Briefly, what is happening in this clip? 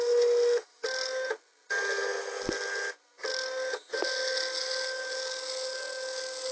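Small CNC milling machine running, its spindle and cutter milling a round pocket in an aluminium block: a steady whining tone over a cutting hiss.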